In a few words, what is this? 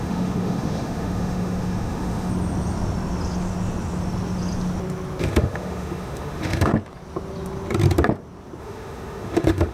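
knife carving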